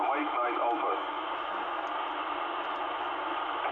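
Amateur radio transceiver receiving upper sideband on the 10-metre band (28.432 MHz): a voice breaks off about a second in, leaving steady band hiss from the speaker.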